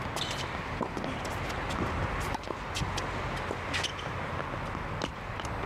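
Tennis rally: a series of sharp pops as the ball is struck by rackets and bounces on the hard court, over steady background noise.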